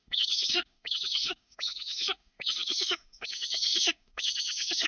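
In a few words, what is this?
stork chick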